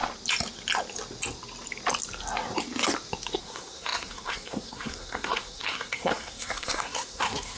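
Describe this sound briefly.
Close-miked eating sounds: wet chewing and slurping of tteokbokki, chewy rice cakes in a thick spicy sauce, with clicks of chopsticks and a spoon against the dishes.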